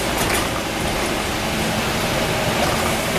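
Scania N230UD double-decker bus on the move, heard from the upper deck: its five-cylinder diesel engine running under a steady noise of tyres on a wet road.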